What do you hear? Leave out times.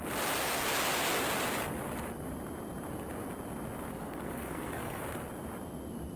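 Air rushing over the canopy of a DG1000 two-seat glider in flight, heard from inside the cockpit as a steady rumbling rush.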